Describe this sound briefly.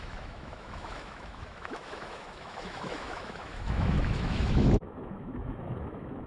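Wind buffeting the microphone in gusts, over small waves washing against a stony lakeshore.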